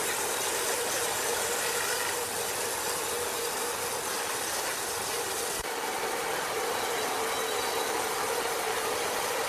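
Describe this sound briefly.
A large band sawmill running steadily with a constant hum, its band blade cutting through a very large log, with a few abrupt changes in the sound where the footage is cut.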